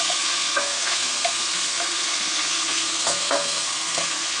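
Beef chunks sizzling steadily as they brown in a cast iron Dutch oven, stirred with a wooden spatula that scrapes and knocks lightly against the pot a few times.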